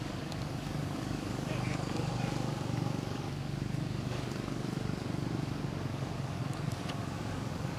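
Outdoor background of a motor engine humming steadily as motorbike traffic passes, a little louder a couple of seconds in, with indistinct voices under it.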